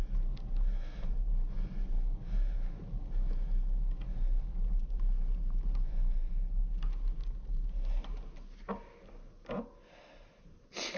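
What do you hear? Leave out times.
Wind buffeting the microphone of a handlebar-mounted action camera, its wind reduction switched off, as the bicycle rides: a loud, gusty low rumble.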